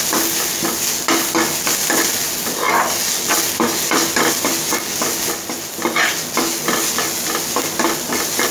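Chopped onions and spices frying in mustard oil in a nonstick pan, with a steady sizzle. A steel spoon stirs and scrapes them, making frequent irregular clicks against the pan.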